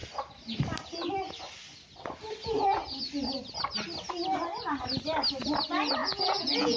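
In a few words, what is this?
chicken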